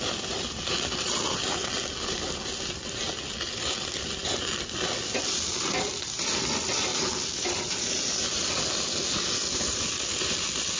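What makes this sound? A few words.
sizzling meat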